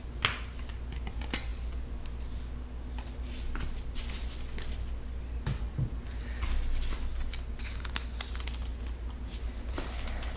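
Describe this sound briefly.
Baseball trading cards being handled and laid down on a table.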